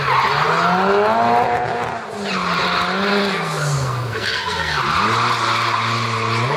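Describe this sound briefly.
Nissan Silvia S14 drift car sliding through corners.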